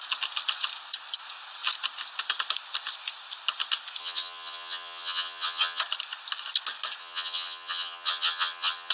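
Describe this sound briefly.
Great tit pecking at a lump of suet in a wire spiral feeder: irregular flurries of sharp, thin clicks and taps.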